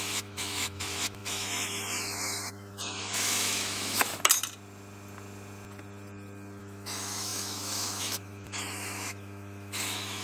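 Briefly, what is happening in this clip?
Electric motor spinning a stitched cotton buffing wheel with a steady hum.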